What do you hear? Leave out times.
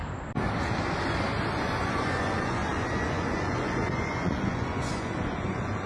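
Steady outdoor rumble and hiss with a faint high whine.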